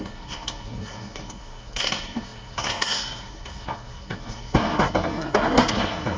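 Steel transmission parts of a 4L80E gear assembly clinking, knocking and scraping as they are turned over and handled, with scattered sharp clicks and a longer stretch of clatter near the end.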